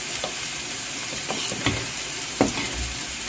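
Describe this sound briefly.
Chopped onions with crushed ginger and garlic sizzling steadily in oil in a pan, while a steel spoon clinks and scrapes a few times against a small steel bowl as a spice paste is stirred.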